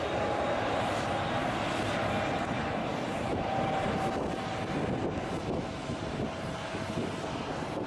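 Jet airliner engines running: a steady, loud rushing noise with a faint whine in it, easing off a little in the second half.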